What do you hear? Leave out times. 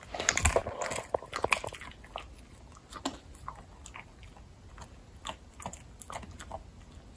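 A greyhound crunching and chewing a hand-fed dog treat.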